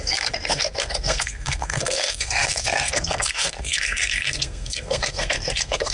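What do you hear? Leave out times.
Close-miked eating: chewing and crunching food with many small wet mouth clicks.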